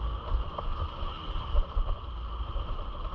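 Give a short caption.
Suzuki LT80 ATV's small two-stroke single-cylinder engine running steadily, with low buffeting on the microphone underneath.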